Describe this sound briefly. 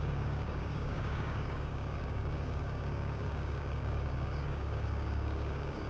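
Honda Beat scooter's single-cylinder engine running steadily while riding, with a low rumble and road noise heard from the rider's chest.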